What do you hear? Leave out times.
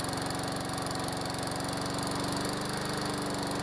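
Briggs & Stratton Classic single-cylinder push-mower engine pull-started.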